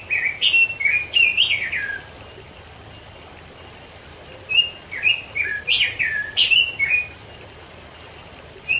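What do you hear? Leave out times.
Red-billed leiothrix (Pekin robin) singing.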